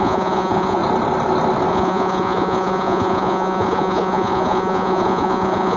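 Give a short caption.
JR Hokkaido KiHa 261 series diesel express railcars idling with a steady engine hum.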